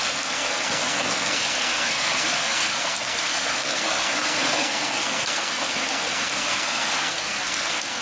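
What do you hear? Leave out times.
Small hail and rain pelting a wooden deck, a glass tabletop and the trees around.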